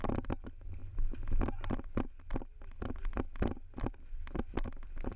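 Feet splashing through shallow lake water as someone runs in, with a quick run of splashes about two or three a second over a steady low rumble.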